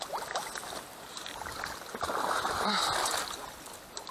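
Wading through shallow swamp water and mud: water sloshing around the legs, louder for a second or so about two to three seconds in.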